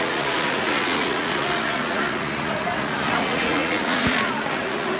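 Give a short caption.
A pack of late model stock cars racing, their V8 engines running hard without a break. The engine pitch repeatedly rises and falls as the cars brake into the turn and accelerate out.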